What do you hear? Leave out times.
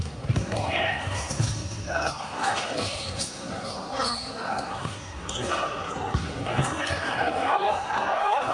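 Basketball game in progress: the ball bouncing on a wooden court floor among players' footsteps, with players calling out to one another, all echoing in a large sports hall.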